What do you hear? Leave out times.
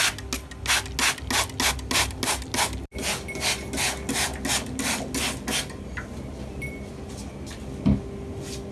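Handheld trigger spray bottle misting houseplants.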